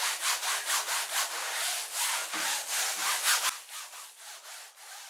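Soapy sponge scrubbing a wet window insect screen in quick back-and-forth strokes, a rhythmic rasping hiss. A little after halfway through, the scrubbing breaks off sharply and only fainter rubbing is left.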